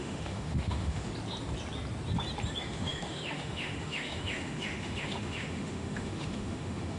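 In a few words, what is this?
songbird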